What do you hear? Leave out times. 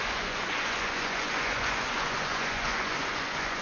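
Audience and choir applauding after a piece for choir and guitar.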